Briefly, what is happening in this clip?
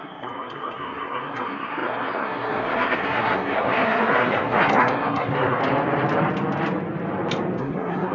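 Jet aircraft flying past.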